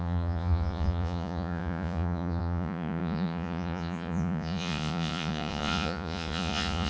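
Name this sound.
birds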